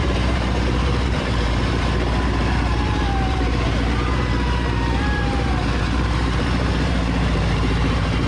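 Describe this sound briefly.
Sonalika DI 750 III tractor's diesel engine running steadily under heavy load, dragging two disc harrows through loose soil. The engine note holds an even, low pitch throughout, working hard enough to pour out black smoke.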